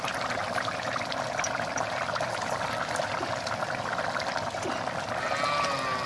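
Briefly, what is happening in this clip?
Taro-stem and fish-head curry bubbling steadily in a metal pan on a wood-fired clay stove.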